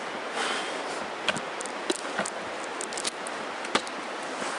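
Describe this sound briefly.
Steady outdoor rustling hiss with scattered, irregular sharp clicks and light knocks.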